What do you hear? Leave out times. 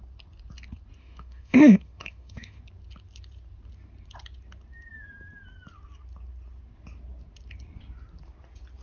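Small dog chewing and biting raw chicken, a steady run of small wet crunches and clicks.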